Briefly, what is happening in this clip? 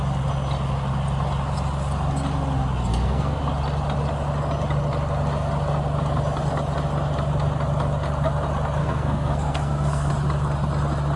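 Heavy diesel engine of earthmoving equipment running steadily.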